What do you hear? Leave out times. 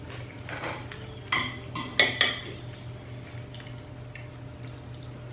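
Knife and fork scraping and clinking against a plate while cutting through beans on toast.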